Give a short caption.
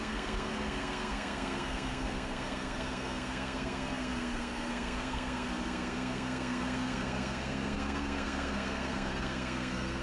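Kawasaki JS550 stand-up jet ski's two-stroke twin engine running under way, its pitch rising and falling again and again as the throttle changes, over the rush of water spray.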